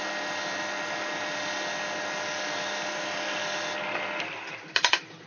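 Drill-press-driven sanding drum running with a steady motor hum while a wood edge is pressed against it, giving a loud, even sanding hiss. The hiss stops about three and a half seconds in and the hum dies away, followed by three sharp knocks in quick succession.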